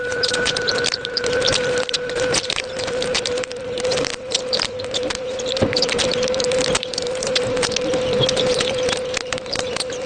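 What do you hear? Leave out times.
Close-miked eating of pani puri: crisp hollow puris cracking and crunching, with wet chewing and mouth sounds, making dense sharp crackles throughout.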